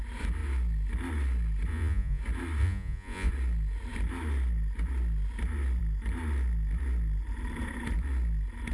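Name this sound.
motorcycle engine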